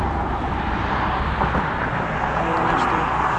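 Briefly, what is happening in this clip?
Steady rumble of road traffic from the highway beside the bridge, with low wind noise on the microphone.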